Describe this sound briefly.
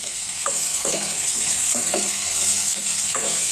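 Onions and cashews frying in a stainless steel kadai, with a steady sizzle.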